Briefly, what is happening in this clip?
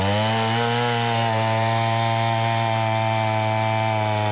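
Stihl 070 two-stroke chainsaw running at full throttle, cutting through a big bengkirai hardwood log.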